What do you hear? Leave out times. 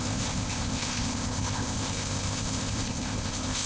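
Bone-in beef short ribs (kalbi) sizzling on a wire grill over charcoal, with frequent small crackles and pops over a steady low hum.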